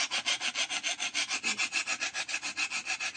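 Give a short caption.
Sickle blade being sharpened by hand, a flat sharpening tool scraped quickly back and forth along the steel edge in a steady rasping rhythm.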